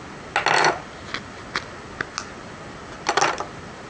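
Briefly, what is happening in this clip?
Hard plastic clicking and clattering as a clear plastic microSD card case is handled and the card taken out.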